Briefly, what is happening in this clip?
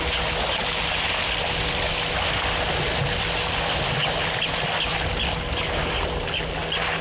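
African elephants drinking and stirring the shallow water of a waterhole, a low sloshing and splashing. Birds call over it.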